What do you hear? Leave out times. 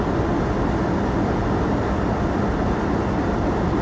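Steady drone of the boat's engine under way, with a wash of water and wind noise.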